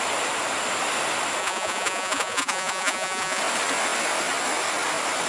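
Steady rushing of river water, an even hiss, with a brief dropout about two seconds in.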